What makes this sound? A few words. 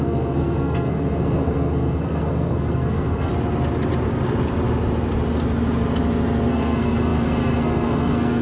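engine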